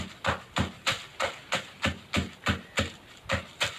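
Wooden pestle pounding toasted dried chillies in a mortar into chilli flakes: a steady rhythm of dull knocks, about three a second.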